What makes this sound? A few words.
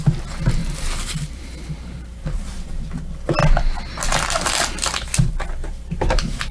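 card pack wrapper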